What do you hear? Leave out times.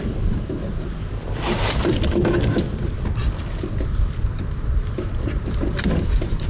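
Scattered clicks and rustles of hands handling wiring and tubing inside the open furnace section of a gas pack.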